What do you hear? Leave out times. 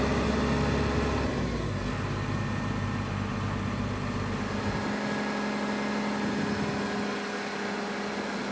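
Diesel engine of a Hyundai 140W-9 road-rail excavator running steadily.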